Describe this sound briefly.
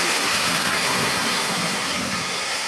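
A GWR Class 165/166 Networker Turbo diesel multiple unit approaches and passes.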